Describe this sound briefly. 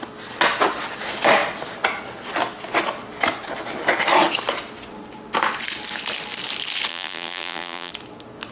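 Plastic packaging of a self-heating hot pot being handled.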